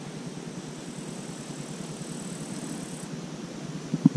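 Steady faint outdoor hiss. Near the end comes a quick run of about six soft clicks as the fishing rod and its inertial reel are moved.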